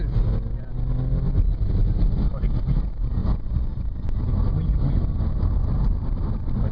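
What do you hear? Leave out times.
Audi S4 engine heard from inside the cabin while the car is driven on a track, running loud and steady with its pitch rising and falling under the throttle, over tyre and road noise.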